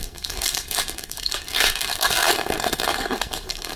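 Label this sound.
foil wrapper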